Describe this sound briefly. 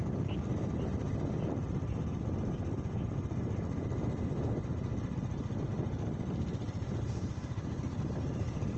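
Steady rumble of a motorcycle riding along a highway: engine and road noise mixed with wind buffeting the microphone, at an even level throughout.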